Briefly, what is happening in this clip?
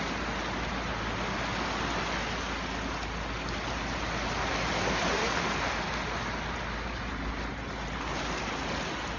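Rough sea surf washing and breaking, with wind buffeting the microphone.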